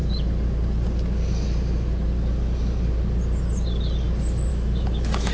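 Car engine idling, a steady low rumble heard from inside the cabin, with a few faint high chirps over it.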